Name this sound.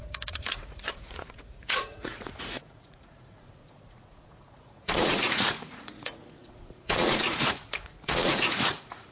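pistol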